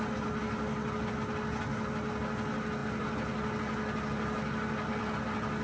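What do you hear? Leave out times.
Plastic crusher machine running steadily with a loud, even hum.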